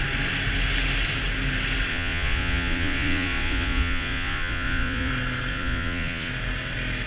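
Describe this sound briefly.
Arctic Cat snowmobile's Yamaha 1049cc four-stroke triple running at a steady cruising pitch along the trail, over a steady hiss.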